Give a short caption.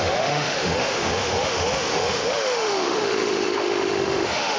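Two-stroke chainsaw cutting branches into firewood lengths, its engine revving up and falling back over and over.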